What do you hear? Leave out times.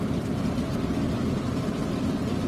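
Steady rumbling noise of a large aluminium pot of mutton masala cooking over a high flame.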